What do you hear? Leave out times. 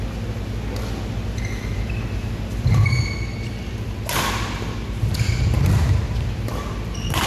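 Badminton rally.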